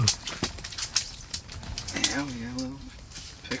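Scattered light taps and slaps of a freshly caught chain pickerel flopping on the ice, mixed with handling noise, while a man's voice sounds briefly in the middle.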